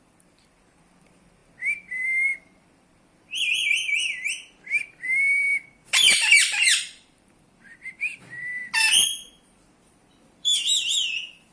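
Indian ringneck parakeets calling: a string of short whistled calls with wavering, up-and-down pitch, broken by a louder, harsher screech about five and a half seconds in.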